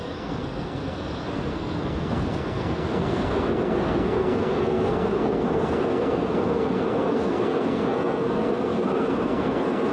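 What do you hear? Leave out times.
Interior of an 81-717/714 metro car running through a tunnel: steady wheel and running noise that grows louder and holds.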